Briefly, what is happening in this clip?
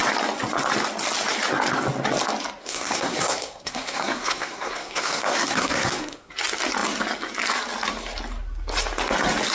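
Irregular rustling and crinkling of something being handled close to the microphone.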